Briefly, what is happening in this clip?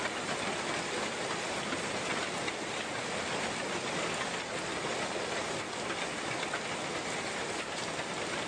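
Heavy rain pouring onto a clay-tile roof, a dense, steady hiss and patter without letup.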